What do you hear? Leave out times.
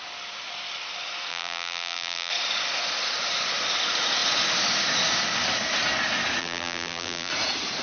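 Long freight container train passing a level crossing at speed.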